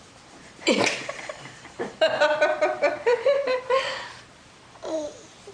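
Laughter in choppy bursts starting about half a second in, with a few shorter laughs near the end.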